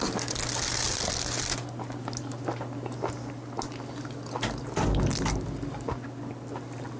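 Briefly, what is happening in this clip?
Close-up eating sounds of a person chewing live octopus (sannakji).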